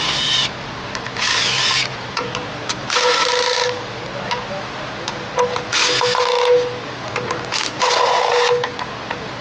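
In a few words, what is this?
power tool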